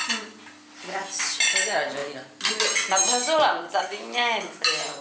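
Forks and knives clinking and scraping on plates and a metal serving platter during a meal, with many short irregular clicks.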